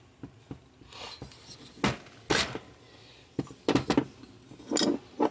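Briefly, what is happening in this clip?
Metal chainsaw parts and hand tools handled and set down on a workbench: irregular clinks, knocks and short scrapes.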